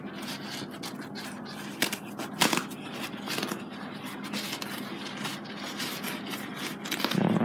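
Paper towel being torn from a roll and unfolded by hand: a soft papery rustle broken by short, sharp tearing snaps, the sharpest a little over two and nearly two and a half seconds in.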